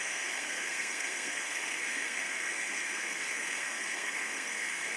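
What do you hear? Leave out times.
Flood-swollen creek rushing over rapids after heavy rain.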